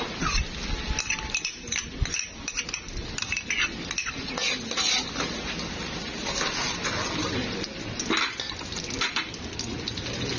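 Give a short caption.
Minced garlic frying in oil in an aluminium wok, being fried golden, while a metal spoon stirs and scrapes it, clinking often against the pan.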